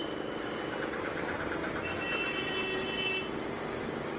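Steady busy-street traffic noise, with a high-pitched tone sounding for about a second just past the middle.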